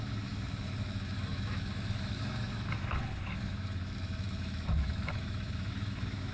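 Can-Am ATV engine running steadily at low trail speed, with a few light knocks and one louder thump about five seconds in.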